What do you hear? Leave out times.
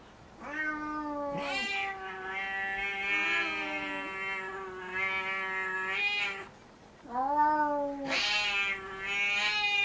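An angry domestic cat yowling at another cat.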